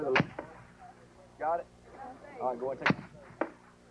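Indistinct men's voices on a weapons range, cut by sharp, very short reports of weapons firing: a loud one about half a second in, the loudest about three seconds in, and smaller ones just after each.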